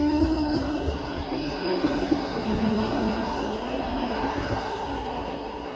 Soundscapes > Urban
ratikka11 copy
tram, vehicle